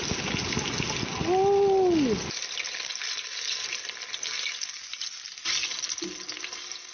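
Walleye fillets deep-frying in hot oil in a stainless steel pan: a dense crackling sizzle that thins and fades as the pieces are lifted out with tongs. About one and a half seconds in there is a short tone that rises and falls, and near the end a few light clicks.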